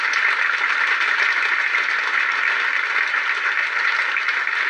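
Audience applauding, a dense steady clatter of many hands clapping.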